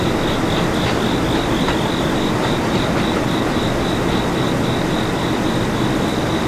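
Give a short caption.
R211A subway train running away along the track.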